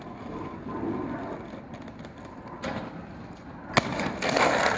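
Aggressive inline skate wheels rolling on asphalt, then a sharp clack about four seconds in as a rollerblader meets a metal driveway barrier arm. About a second of loud scraping follows.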